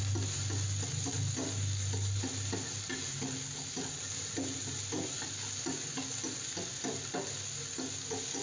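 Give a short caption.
Beef slices and garlic cloves sizzling in a hot nonstick frying pan as they are stir-fried.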